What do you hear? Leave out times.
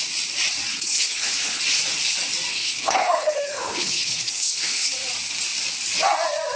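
Onion-coconut chammanthi sizzling and frying in a metal kadai while a spatula stirs it, a steady hiss throughout.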